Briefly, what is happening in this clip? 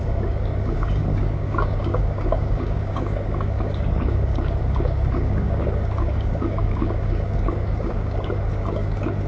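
Aquarium water trickling and bubbling steadily, with a low steady hum underneath: the sound of the tank's filtration running.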